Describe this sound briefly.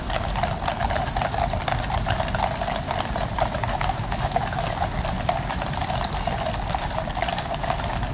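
Shod hooves of a column of mounted cavalry horses clip-clopping on a tarmac road, a continuous many-hoofed patter with no pauses, over a steady outdoor background.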